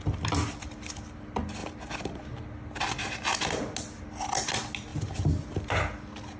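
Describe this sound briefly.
Scissors snipping orange paper trimmed around a plastic cup, in irregular cuts mixed with paper being handled.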